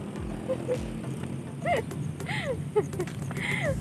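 A woman's voice making a few short, sliding vocal sounds, no clear words, from about two seconds in, over a steady low background hum.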